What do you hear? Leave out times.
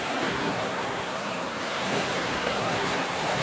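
Small ocean waves breaking and washing up the sand as white foam: a steady rushing surf.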